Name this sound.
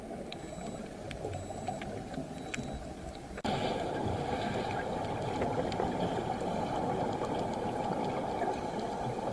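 underwater ambience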